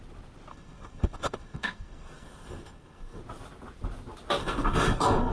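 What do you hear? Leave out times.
Handling noises of a porcelain toilet tank and tools in a bathtub.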